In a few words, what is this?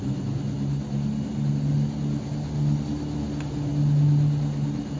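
hum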